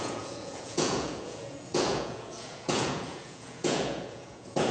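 Heavy knocks repeating evenly about once a second, each fading briefly after the hit.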